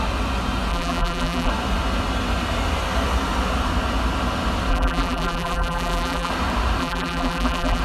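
Steady low hum inside the cab of an Okayama Electric Tramway streetcar standing still, with faint steady whining tones from its equipment and road traffic passing.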